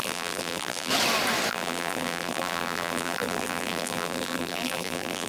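Table tennis ball clicking sharply off bats and table in an irregular run of hits, over a steady murmur of spectators talking in a large hall.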